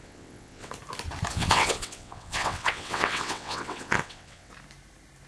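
Pages of a hardcover picture book being turned and handled. A run of soft paper rustles and crinkles comes between about a half and four seconds in.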